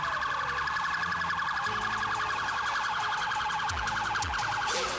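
Police siren in a loud, fast-warbling yelp that cuts off near the end, over a low engine rumble.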